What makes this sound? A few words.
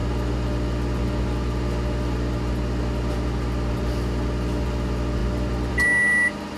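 microwave oven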